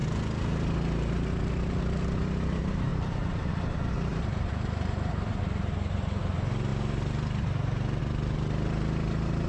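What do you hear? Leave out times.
Kart engine running hard, its pitch climbing under acceleration and falling back off the throttle, again and again, over a constant noisy rush.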